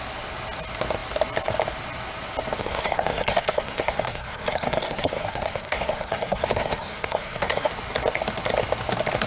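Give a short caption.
Typing on a computer keyboard.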